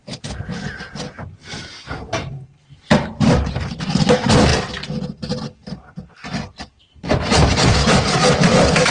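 Thick ice in the freezer compartment of an old Biryusa-3 refrigerator being hacked and scraped off by hand with a tool during a manual defrost, cracking and breaking away in a rapid clatter. The chipping comes in two loud spells, about a third of the way in and again after a brief pause near the end.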